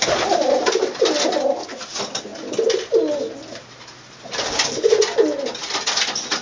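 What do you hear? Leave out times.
Budapest highflyer pigeons cooing over and over in a small loft, with many overlapping rising-and-falling coos. Frequent short scratchy noises run through it.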